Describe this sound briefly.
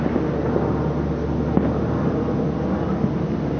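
Distant aerial fireworks shells bursting.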